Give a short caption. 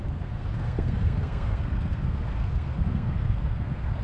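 Older pickup truck's engine running steadily as it drives a forest road.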